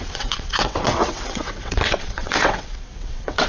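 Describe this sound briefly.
Handling noise: plastic packaging crinkling, with a string of sharp clicks and knocks.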